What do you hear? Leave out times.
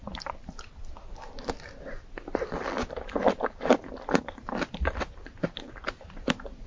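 Close-miked biting and chewing of fresh strawberries coated in chocolate whipped cream: a dense run of wet mouth clicks and squelches, with a few louder bites.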